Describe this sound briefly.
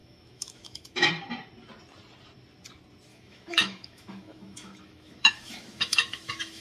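A metal fork clinking and scraping against a plate while scooping rice: a few short, separate clicks.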